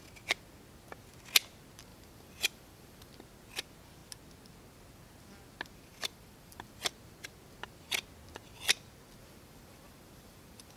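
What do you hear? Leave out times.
Fixed-blade knife carving a wooden fork blank.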